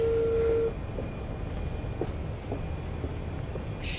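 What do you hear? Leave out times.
Telephone ringback tone while a call connects.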